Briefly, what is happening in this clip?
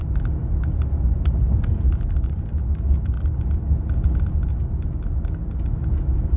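Car driving at road speed, heard from inside the cabin: a steady low rumble of tyres and engine, with scattered light clicks throughout.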